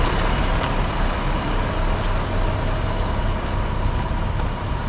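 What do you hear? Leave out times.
City street traffic: vehicle engines rumbling steadily.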